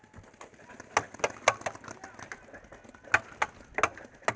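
Pump paintball markers firing, with sharp cracks of shots and balls striking coming in quick groups of two or three, about eight in all.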